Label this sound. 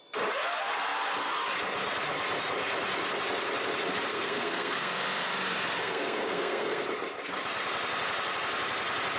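mower engine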